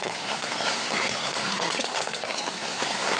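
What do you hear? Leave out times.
Rain falling on leaves: a steady hiss with many irregular sharp taps of drops.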